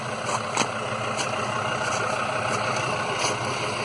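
Engines of two off-road vehicles, one petrol and one diesel, idling steadily.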